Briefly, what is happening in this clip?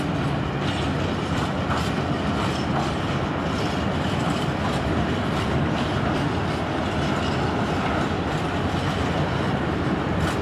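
Empty open coal wagons rolling slowly past on a shunting move, a steady rumble of wheels on rail with irregular clicks and clanks over the rail joints.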